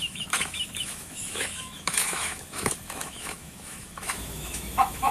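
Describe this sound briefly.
Hands working chopped cassava leaves and grated coconut in a bowl, a rustling with a few knocks.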